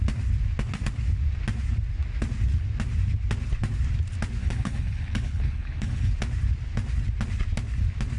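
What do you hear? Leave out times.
Daytime fireworks display.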